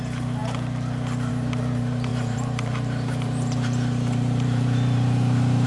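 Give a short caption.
Footsteps.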